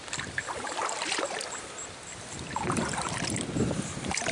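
Kayak paddle strokes in pond water, with splashing and dripping in about three uneven bursts.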